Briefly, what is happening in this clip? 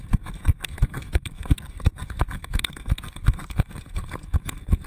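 American Staffordshire Terrier running with a camera strapped to its back.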